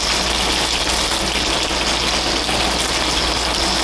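Crab curry simmering hard in a frying pan, its gravy bubbling and sizzling steadily.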